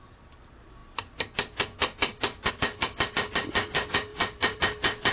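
Small ball-peen hammer tapping rapidly and evenly on a metal tool held against a seized, over-tightened screw in a Singer 301A sewing machine, about six taps a second, with a metallic ring under the taps. A single tap comes a little over half a second in, and the steady tapping starts just after it.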